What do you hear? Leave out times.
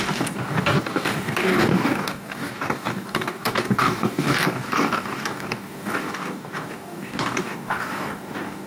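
Handling noise of sign assembly: metal clamps and metal mounting bars clicking and rattling against hollow plastic channel letters as the letters are fitted onto the bars.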